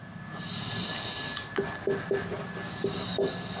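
Marker pen writing on a whiteboard: one longer hissing stroke about half a second in, then several short squeaky strokes as letters are formed.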